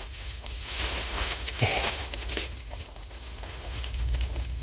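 Irregular crunching, crinkling and rustling of hands digging through mud packed with matted mimosa roots and empty snail shells.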